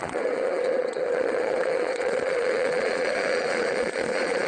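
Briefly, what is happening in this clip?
Steady rushing noise of a moving mountain bike picked up by its mounted action camera: wind and rolling noise with a constant low drone.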